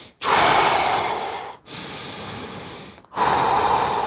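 A man breathing deeply in a counted breathing exercise. A long, loud breath comes first, then a quieter stretch, then another loud breath begins near the end.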